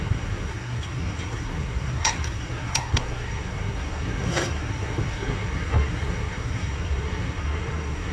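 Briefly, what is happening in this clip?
A few light clinks of a metal spoon and chopsticks against a ceramic bowl of noodle soup while a man eats, over a steady low rumble.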